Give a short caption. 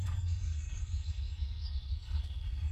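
Low steady rumble inside a parked car.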